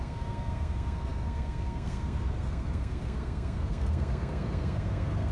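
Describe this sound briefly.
Cabin of a 2001 Gillig Low Floor transit bus under way: steady engine and road rumble.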